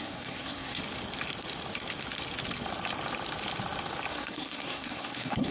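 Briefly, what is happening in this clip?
Underwater ambience picked up by a submerged camera.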